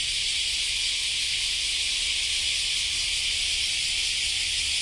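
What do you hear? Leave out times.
Steady chorus of summer cicadas: an unbroken high, hiss-like drone that does not change, over a low rumble on the microphone.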